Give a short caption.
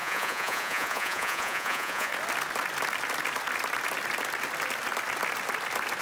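Concert hall audience applauding as the last chord of the piece dies away.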